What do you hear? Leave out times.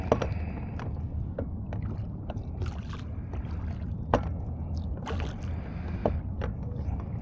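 Small fishing boat on the water: a steady low rumble with scattered sharp knocks and clicks.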